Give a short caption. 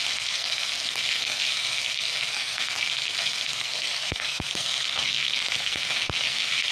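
Pork belly strips frying in hot oil in a pan.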